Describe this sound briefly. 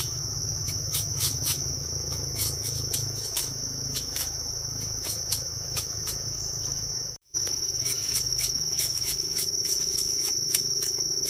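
Steady high-pitched chirring of insects.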